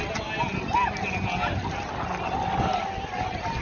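Indistinct chatter of many voices talking at once, with a low rumble underneath.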